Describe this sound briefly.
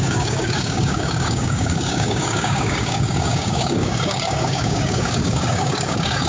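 Class 37 diesel locomotive's English Electric V12 engine working hard under load, the steady 'thrash' heard from a carriage of the train it is hauling, along with the running noise of the moving train.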